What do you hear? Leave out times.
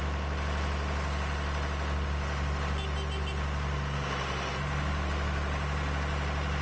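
John Deere loader tractor's diesel engine running steadily at a constant speed.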